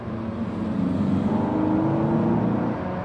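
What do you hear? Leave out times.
A car engine rising and falling in pitch as it is driven hard around an autocross cone course, with short bursts of tire squeal in the turns.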